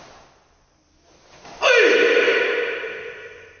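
A karate kiai: one loud, sudden shout about two seconds in, fading out with echo over a second or so. Just before it, near the start, a soft swish of movement.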